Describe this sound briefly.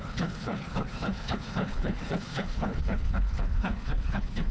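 Great Western small prairie tank engine working hard under load.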